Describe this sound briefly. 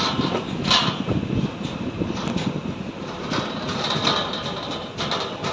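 Passenger train coaches running over a rail bridge, heard from an open coach doorway: a steady rumble of wheels on the rails with irregular sharp clicks and clanks.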